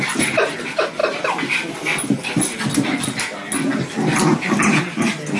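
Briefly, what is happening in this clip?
Two small dogs play-wrestling.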